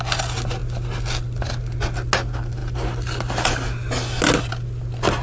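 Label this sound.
scissors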